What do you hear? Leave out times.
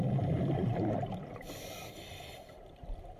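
Scuba regulator breathing heard through an underwater camera housing.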